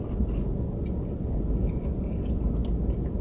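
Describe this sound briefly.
A person chewing and biting takeout chicken and vegetables, with scattered light clicks, over a steady low rumble.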